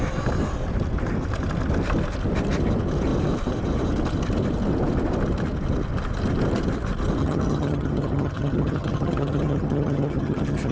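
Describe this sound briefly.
Steady wind buffeting on the microphone mixed with rumble from the tyres and chassis of a Talaria Sting R MX4 electric dirt bike being ridden along a dirt trail; the motor has no engine note, so wind and trail noise make up most of the sound.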